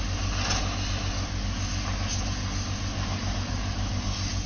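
Pressure-washer lance spraying in short hissing bursts over a steady, low, pulsing mechanical rumble.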